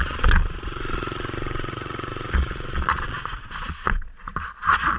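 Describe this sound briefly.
Enduro motorcycle engine being ridden hard, its revs rising and falling again and again as the rider works the throttle, over a heavy low rumble and frequent knocks from the bike bouncing over rough ground.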